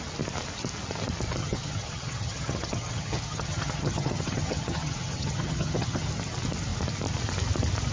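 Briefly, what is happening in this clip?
Steady rain falling on forest leaves, a continuous hiss with many individual drops ticking sharply.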